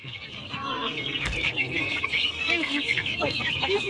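A crowd of three-week-old chicks peeping continuously, many short high calls overlapping in a dense chorus.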